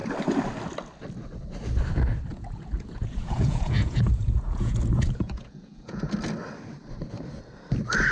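A landed bass splashing in a landing net at the side of a kayak, with wind buffeting the microphone and knocks from the net and the boat. A loud short burst comes near the end.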